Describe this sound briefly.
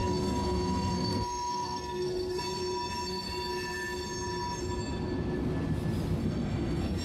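Freight train of tank cars rolling past close by, its wheels squealing in high, sustained tones over a steady clatter on the rails.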